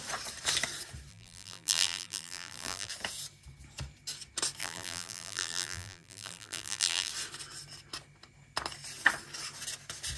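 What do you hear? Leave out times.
Pages of a paperback colouring book being turned by hand one after another.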